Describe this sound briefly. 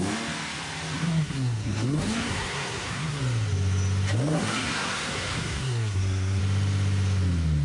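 Nissan 370Z's 3.7-litre V6, breathing through freshly installed Z1 cold air intakes with open cone filters, revved again and again in short blips that rise and fall back, about a dozen times.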